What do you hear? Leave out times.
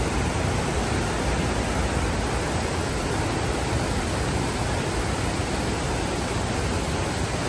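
Johnston Creek rushing over rapids: a steady, loud roar of whitewater.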